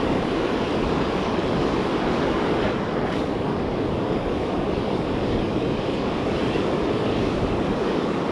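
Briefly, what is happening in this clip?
Ocean surf breaking and washing in, a steady rush of water, with wind buffeting the microphone.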